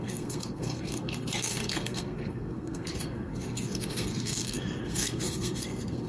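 Thin printed paper crinkling and rustling in the fingers in scattered short crackles as it is folded and scrunched around a small plastic figure, over a steady low background hum.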